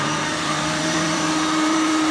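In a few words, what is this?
vacuum cleaner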